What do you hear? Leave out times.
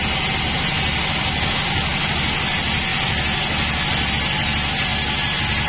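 Band sawmill running steadily with its blade cutting through a Bayur log: a continuous loud hiss over a low throbbing hum from the drive.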